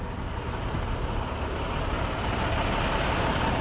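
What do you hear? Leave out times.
Heavy-duty truck's diesel engine idling, with a few short clicks and knocks.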